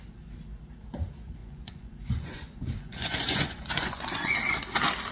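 A few soft knocks, then from a little past halfway a plastic bag of frozen peas crinkling as it is handled.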